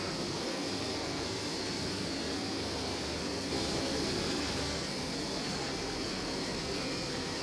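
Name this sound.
factory machinery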